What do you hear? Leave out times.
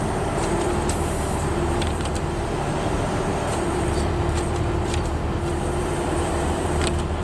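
A heavy Class C tow truck's engine idling steadily, a constant low drone with a steady hum.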